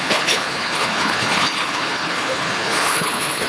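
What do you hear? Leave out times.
Steady metal-workshop noise of a drill press machining a cast metal fan part, with voices in the background.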